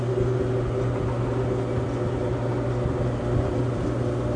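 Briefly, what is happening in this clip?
Wood lathe motor running steadily at about 800 RPM, spinning a cloth buffing wheel on the outboard spindle: an even, unchanging hum.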